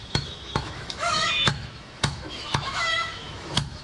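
Meat cleaver chopping goat meat on a wooden chopping block: a series of about six sharp chops, each with a dull thud.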